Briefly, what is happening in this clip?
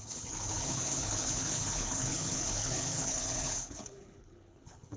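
Automatic nail counting and boxing machine running: a steady mechanical hum with long stretches of loud hiss.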